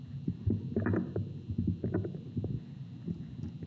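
Microphone handling noise from a hand gripping and repositioning a mic on a boom stand: irregular low thumps and rubbing bumps, the loudest about a second in and again just after two seconds.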